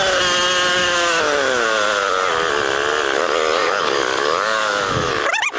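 Engine of a 1985 Honda 250SX three-wheeler running as it is ridden, its pitch sliding down as the rider eases off in the first couple of seconds and then wandering up and down. There is a quick sharp rev and drop near the end.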